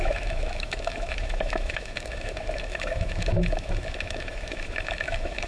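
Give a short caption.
Underwater sound heard through a submerged camera: a steady water hiss and gurgle with scattered clicks and crackles throughout.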